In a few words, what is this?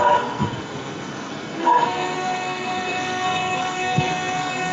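humming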